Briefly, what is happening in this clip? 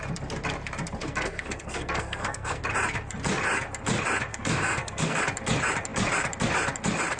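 12 hp Hercules single-cylinder stationary engine running steadily, a low hum under a fast, even clatter of clicks and knocks from its moving parts.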